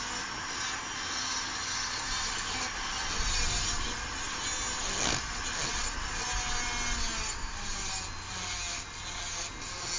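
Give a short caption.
Foredom flex-shaft rotary carver with a coarse-grit green Saburrtooth bit grinding into a wooden 2x4 bear carving.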